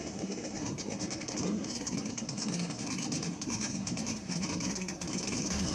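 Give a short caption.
Boosted small-block drag car engine revving and accelerating hard, with a high whine that climbs in pitch, holds.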